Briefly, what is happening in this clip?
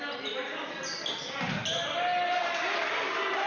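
A basketball dribbling and bouncing on a gym's hardwood floor, echoing in the hall, with players and spectators shouting.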